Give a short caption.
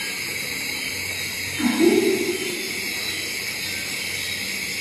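Steady background hiss.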